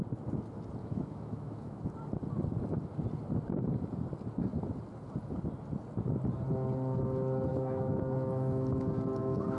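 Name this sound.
ship horn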